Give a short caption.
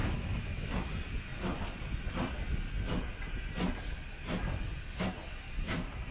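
Strasburg Rail Road steam locomotive No. 90, a 2-10-0 Decapod, working its train.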